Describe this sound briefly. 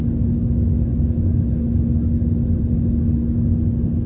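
Airbus A320 cabin noise heard from a window seat during the climb: a steady, loud low roar of engines and airflow with a constant hum running through it.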